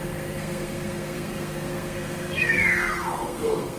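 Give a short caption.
Right spindle of a Mori Seiki NZ-2000 CNC turning center running steadily at 3,000 RPM with an even hum.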